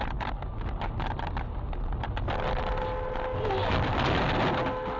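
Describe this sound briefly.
Loud road and engine noise inside a moving car, with many sharp clicks and rattles.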